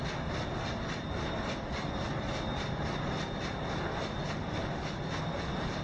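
Large Doxford opposed-piston marine diesel engine running steadily in an engine room, a dense machinery noise with a regular, even pulsing beat.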